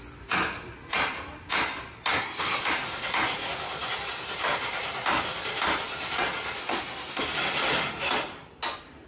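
Repeated sharp metal-on-metal blows, about one every half second to second, each with a short ring: a hammer striking the steel fifth-wheel mounting of a truck tractor. The blows stop about a second before the end.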